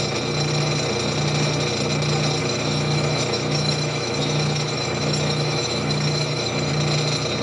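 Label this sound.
lathe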